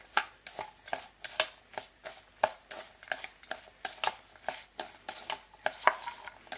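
Chopsticks tossing a dressed salad of shredded mango and carrot in a stainless steel bowl: a run of light clicks and taps of the sticks against the metal, a few a second, with one louder knock at the very end.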